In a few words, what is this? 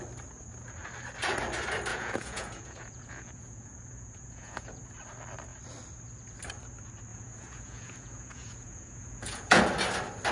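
copper pipe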